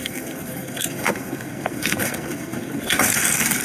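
A few sharp metallic clinks of hand tools and fittings as the lower radiator hose and cooler line are worked loose. About three seconds in, a steady hiss begins as coolant starts running out of the radiator.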